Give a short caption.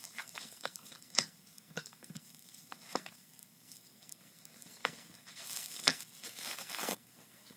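Ten-week-old Thai Ridgeback puppy chewing and tearing at a cardboard box lid: irregular crackles, crunches and ripping of cardboard.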